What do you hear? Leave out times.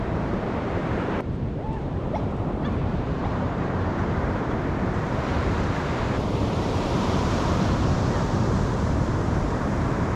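Ocean surf breaking on a sandy beach, a continuous rush of waves.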